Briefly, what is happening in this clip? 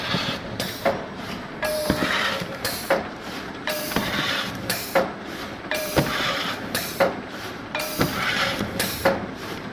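Cardboard core cutting machine running its automatic cycle.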